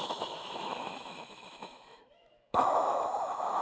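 A man breathing loudly through hands cupped over his mouth into a microphone, imitating an astronaut breathing in a spacesuit, a sound likened to Darth Vader. Two long breaths: the first fades out about two seconds in, and the second starts after a short pause.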